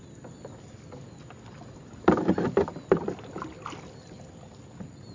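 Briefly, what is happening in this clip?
Small boat being pushed along with a long pole through shallow flood water and rice stalks: low water sloshing.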